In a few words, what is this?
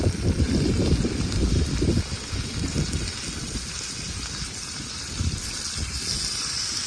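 running water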